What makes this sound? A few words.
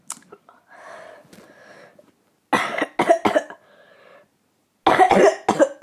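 cough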